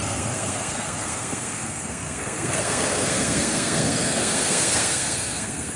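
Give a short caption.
Atlantic surf breaking and washing up a sandy beach.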